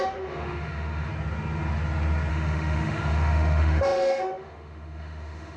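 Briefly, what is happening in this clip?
Metrolink bilevel passenger coaches rolling past with a steady rumble. After a brief break, an approaching Metrolink diesel locomotive sounds its horn.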